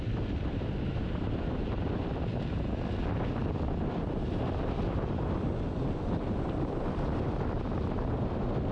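Loud, steady wind rushing over the microphone of a camera held out on a selfie stick from a fast-moving electric unicycle.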